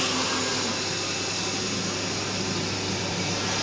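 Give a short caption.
Automatic screen printing machine with UV curing unit running, a steady rushing of air from its fans.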